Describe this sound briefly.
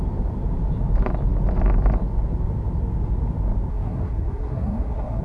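Car driving slowly along a city street, heard from inside the cabin: a steady low rumble of engine and road noise.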